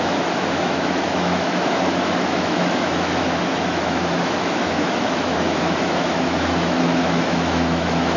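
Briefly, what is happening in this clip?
Whitewater rapids of the Dosewallips River rushing over rocks in a steady, even roar.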